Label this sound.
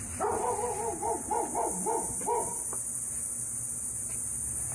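dog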